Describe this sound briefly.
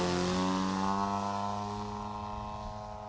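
Radio-controlled Extra 330 SC model aerobatic plane's engine opening up for takeoff.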